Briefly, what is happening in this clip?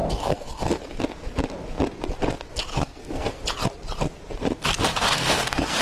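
Crushed ice being chewed close to the microphone: rapid, irregular crunching and cracking.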